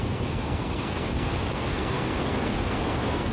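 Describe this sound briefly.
Loud, steady rushing noise of wind buffeting the microphone, mixed with rushing river water.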